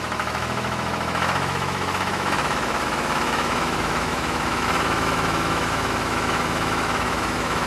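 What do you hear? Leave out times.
Tractor engine running steadily with a rhythmic knocking beat.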